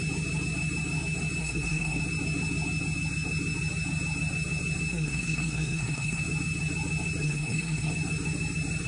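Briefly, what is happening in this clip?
Front-loading washing machine running at a steady speed: an even motor hum with a thin high-pitched whine over it and no knocking.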